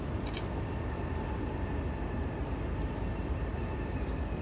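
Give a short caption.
Steady low rumble of wind on the microphone at the shore.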